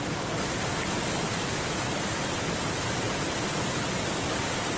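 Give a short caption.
Flood-swollen creek pouring over a rock ledge and churning into white-water rapids: a loud, steady rush of falling water.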